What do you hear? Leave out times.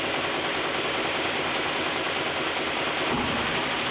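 Timesaver 2200 Series wide-belt grinder running loud and steady.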